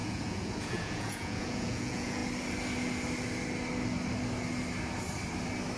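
Small continuous frying machine running on test, with its burners firing and its oil pumps and mesh-belt conveyor motor working: a steady rushing machine noise with a steady low hum under it.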